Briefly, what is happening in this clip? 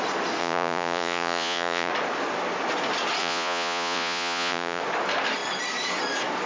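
Lumber stacking machine running, a steady mechanical clatter from its chain conveyors moving boards.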